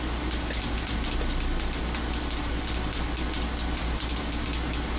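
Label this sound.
smartphone typing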